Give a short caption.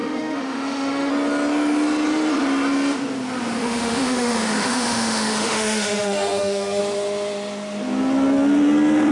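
Hillclimb race car engines revving hard as the cars come up the course one after another, the pitch climbing and dropping back at each gear change and easing off for bends.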